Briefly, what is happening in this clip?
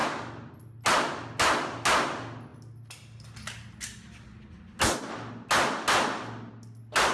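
Pistol shots fired mostly in quick pairs, in several strings with short pauses between them. Each shot echoes off the walls of the indoor range.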